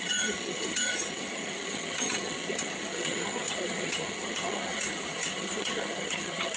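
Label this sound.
hammer on anvil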